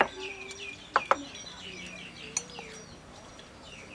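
Small birds chirping in a run of short, falling chirps, with two pairs of sharp clicks, china plates being set down on a wooden table, right at the start and again about a second in.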